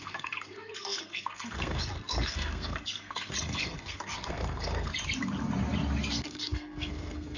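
Small electric bird-bath fountain running, thin streams of water pattering and trickling into its basin, with a low rumble through the middle.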